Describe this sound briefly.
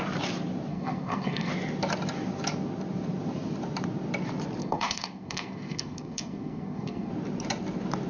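Scattered plastic clicks and knocks of Lego Technic parts being handled and fitted back onto a toy garbage truck's compactor, at irregular times with a few sharper clacks.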